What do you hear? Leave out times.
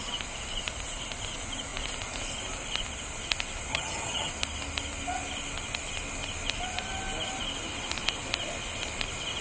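Crickets and other night insects chirping steadily in a high, even buzz.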